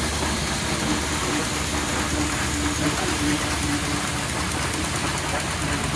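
Steam traction engine running as it travels slowly past, a steady low mechanical noise.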